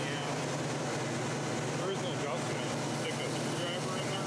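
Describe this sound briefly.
1973 Pontiac Trans Am V8 idling steadily, heard close under the hood beside the belt-driven AC compressor.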